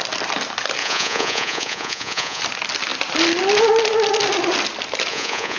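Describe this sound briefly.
Stiff brown paper wrapping crinkling and rustling as it is pulled open.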